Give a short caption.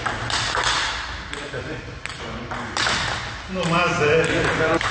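Table tennis ball clicking sharply off the paddles and the table in quick rallies, in a gym hall.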